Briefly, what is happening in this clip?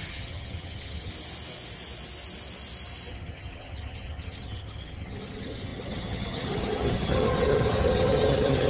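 Steady compressed-air hiss from the pneumatics of a robotic press brake cell, over a low machine hum.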